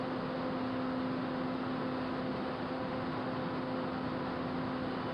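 Steady subway-station rumble with a low, even electrical hum, from a light-rail car standing at the platform.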